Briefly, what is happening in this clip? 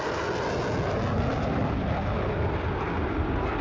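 F-16 Fighting Falcon jet engine roaring loud and steady overhead as the fighter pulls up steeply under high G.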